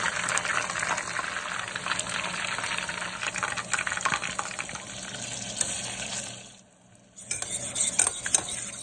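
Hot oil sizzling and crackling in a saucepan as battered chicken wings deep-fry. The sizzle dies away about six and a half seconds in, and a shorter, brighter spell of sizzling with a few clicks follows near the end.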